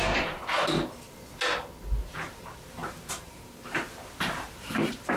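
Paper being crumpled and handled: a run of short, irregular crinkles and soft knocks, the first few the loudest.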